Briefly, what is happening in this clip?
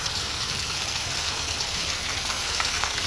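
Heavy rain pouring steadily, over the low steady rumble of a fire engine idling close by.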